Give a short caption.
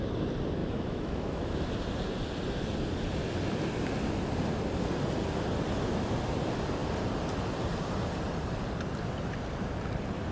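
Steady rushing noise of surf and wind on the microphone, with no distinct events.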